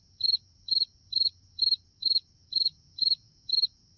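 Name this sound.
cricket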